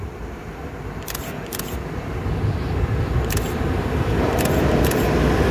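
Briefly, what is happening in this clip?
Approaching freight train of tank wagons hauled by a Siemens Vectron electric locomotive, its rolling rumble growing steadily louder as it nears. A few short, sharp clicks sound over it.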